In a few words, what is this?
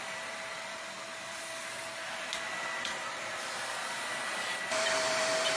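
vacuum cleaner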